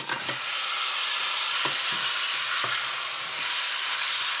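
Raw pork ribs and chicken wings going into hot oil and a frying garlic, coriander-root and pepper paste in a stainless steel pot. They start a steady sizzle that sets in suddenly just after the start: the meat is beginning to sear. A wooden spoon stirring the pieces gives a few light knocks against the pot.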